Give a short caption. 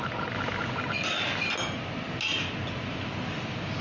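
Metal spoon clinking against small copper saucepans and the stainless-steel counter: a handful of sharp clinks, some in quick runs, over a steady low hum.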